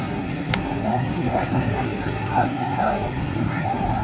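Voices of several people talking and calling out at a distance, overlapping, with one short sharp tap about three quarters of a second in.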